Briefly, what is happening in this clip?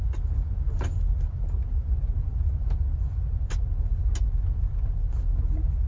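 Steady low rumble of a moving train carriage heard from inside a sleeper compartment, with a few sharp clicks scattered through it.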